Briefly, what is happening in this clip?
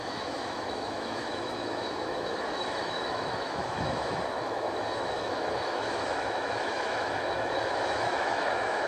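Jet engines of a Boeing 767-300ER idling as the airliner taxis past, a steady engine noise that slowly grows louder.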